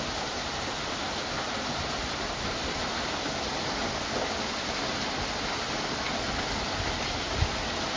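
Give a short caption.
Small waterfall spilling over rocks into a shallow pool: a steady, even rush of splashing water.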